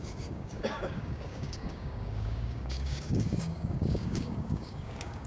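Wind rumbling on the microphone, with a low vehicle engine hum coming in about two seconds in.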